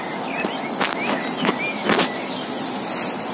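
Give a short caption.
Distant birds chirping in short scattered calls over a steady background hiss.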